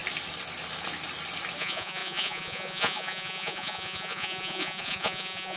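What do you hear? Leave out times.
Split dried milkfish (dinaing na bangus) frying in hot oil in a pan: a steady, dense sizzle with occasional crackles.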